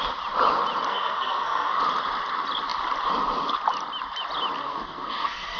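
Shallow water washing and lapping at the edge of a flat tidal beach, a steady wash of sound, with runs of faint quick high chirps over it.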